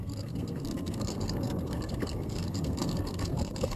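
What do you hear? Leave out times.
Specialized Rockhopper Pro mountain bike ridden fast down a dirt singletrack, heard through a handlebar-mounted camera: a continuous rumble of tyres over the dirt with the bike and camera mount rattling, and frequent knocks over bumps.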